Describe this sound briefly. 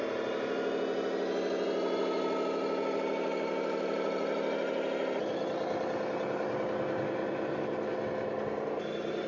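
A scale RC Mercedes-Benz tipper truck's sound module plays a diesel truck engine running steadily through a small speaker.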